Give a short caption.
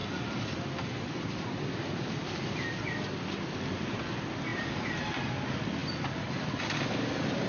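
Steady street traffic noise.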